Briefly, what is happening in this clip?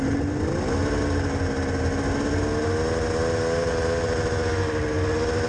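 Snowmobile engine heard from the rider's seat.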